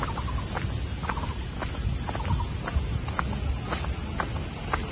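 Steady, high-pitched chorus of insects droning without a break, with light irregular ticks about three times a second and a low rumble underneath.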